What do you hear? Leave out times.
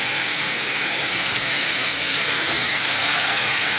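Loud, steady hissing sizzle of steam from chicken stock splashed into sugar caramelizing in a hot frying pan.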